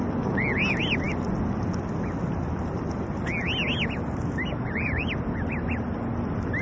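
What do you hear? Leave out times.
Canada goose goslings peeping: short, high, arching peeps in quick clusters, over a steady low background noise.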